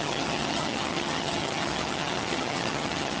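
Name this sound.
stream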